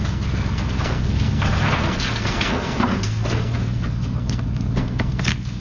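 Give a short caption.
Four-wheeler engine running steadily under load as it drags a fallen tree by a chain.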